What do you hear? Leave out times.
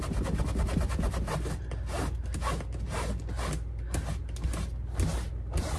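A cleaning wipe rubbed back and forth over a leather purse in a quick, irregular run of scrubbing strokes, working ink marks off the leather.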